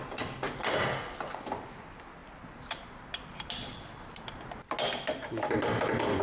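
Scattered light metal clicks and knocks from differential parts being handled: the greased pinion and its bearings going into the rear axle housing.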